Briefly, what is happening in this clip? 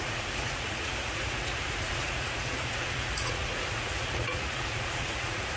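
Chicken cooking in a pan, a steady sizzling hiss.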